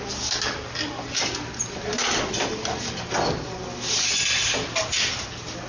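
Equipment being handled: scattered clicks and knocks, with a brief rustling swish about four and a half seconds in.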